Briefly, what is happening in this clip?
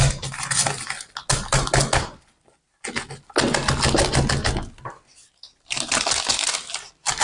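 A thin plastic plant pot crackling and clicking in rapid bursts as it is squeezed and tapped to work a root ball loose, with soil spilling out.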